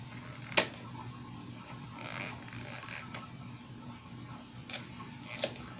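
Small plastic packaging being handled: a few sharp clicks, the loudest about half a second in, and a short stretch of soft crinkling around the middle.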